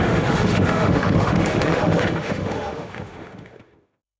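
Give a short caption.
A person talking over the engine noise of an autocross car on a dirt track.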